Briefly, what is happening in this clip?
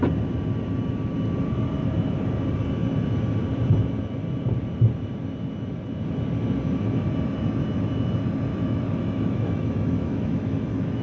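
Airliner engines at takeoff power heard from inside the cabin, a loud steady rush with steady whining tones over a low rumble.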